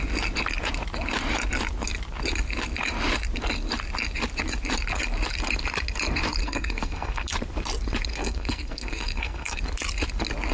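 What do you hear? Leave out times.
Close-miked chewing of bakery bread: a dense run of small crunches and wet mouth clicks.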